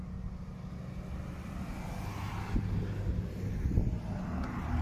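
Car engines running with a steady low drone, growing louder about halfway through as a car drives past.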